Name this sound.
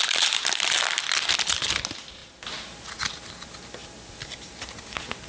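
foil wrapper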